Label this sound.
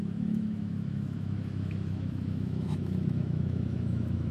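vehicle engine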